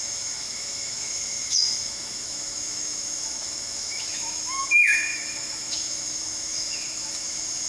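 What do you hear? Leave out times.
Steady high-pitched insect chorus like crickets.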